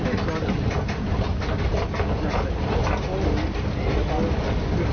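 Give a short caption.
Underground metro station ambience: a steady low rumble, with scattered footsteps and the chatter of passengers.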